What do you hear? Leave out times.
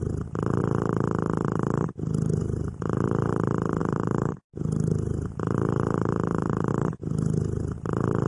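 Highlander lynx-hybrid cat purring steadily.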